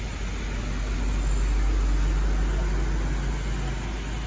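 Pressure pump running with a low steady hum under the hiss of a five-way misting nozzle spraying fine mist. The low hum swells about two seconds in and eases again.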